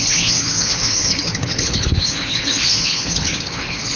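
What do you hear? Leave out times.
A group of caged small parrots, lovebirds among them, chattering with constant rapid high-pitched chirps and squeaks.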